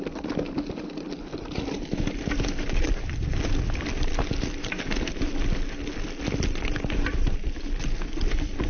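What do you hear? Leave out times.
Giant Trance mountain bike rolling over a loose rocky trail: a continuous clatter of tyres on stones and rattling from the bike, with a steady low hum underneath.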